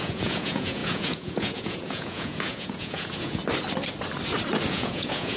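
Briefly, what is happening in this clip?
Scattered clicks, taps and shuffling, like footsteps and handling noise.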